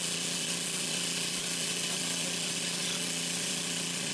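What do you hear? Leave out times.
Steady machine drone, a constant hum made of several held tones.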